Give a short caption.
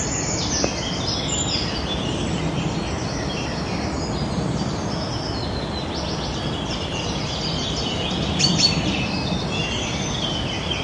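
Many songbirds singing at once, their songs overlapping continuously, over a steady low background noise.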